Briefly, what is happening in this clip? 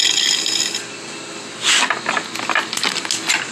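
A thin plastic water bottle being handled.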